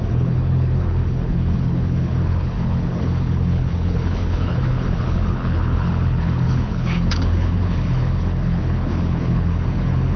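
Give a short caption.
Boat motor running steadily, driving a flat-bottomed duck boat through floodwater.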